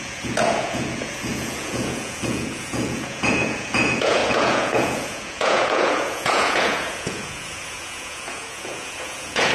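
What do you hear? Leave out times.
Hammer knocking on a tapping block against floor planks to close up their joints, in short runs of quick sharp knocks with pauses between.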